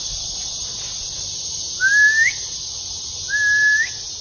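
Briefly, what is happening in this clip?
A person whistling loudly to announce her presence on the trail.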